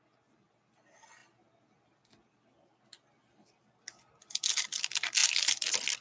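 Foil wrapper of a trading-card pack crinkling and tearing as it is opened. It starts about two-thirds of the way in with a dense crackle and ends in a sharp rip, after a few faint clicks from cards being handled.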